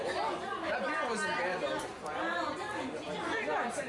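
People talking and chattering, overlapping voices with no clear words, in a busy indoor room.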